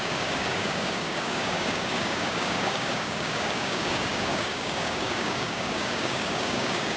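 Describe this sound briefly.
River whitewater rapids rushing, a steady even wash of water noise.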